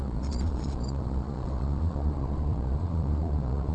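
Insects chirping, likely crickets: a few short, high chirps about half a second in, over a steady low rumble.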